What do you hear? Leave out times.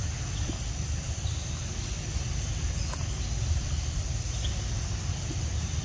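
Steady low wind rumble on the microphone, with a constant high-pitched insect drone from the forest and a few faint ticks.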